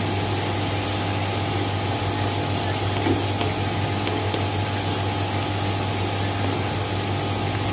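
Chopped onions sizzling in hot ghee in a kadhai, lightly browned: a steady, even hiss, with a faint low hum underneath.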